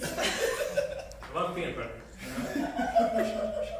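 Chuckling and laughter mixed with wordless vocal sounds, with a longer held vocal tone near the end.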